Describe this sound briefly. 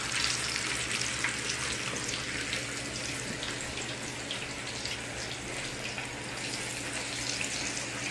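Marinated chicken pieces deep-frying in a wok of hot oil: a steady hiss of bubbling oil with many small crackles and pops, over a low steady hum.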